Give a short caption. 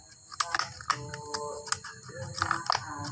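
Scissors snipping through a thin plastic drink cup: a run of sharp, irregular clicks, with short squeaky tones between them. A steady high-pitched hum runs underneath.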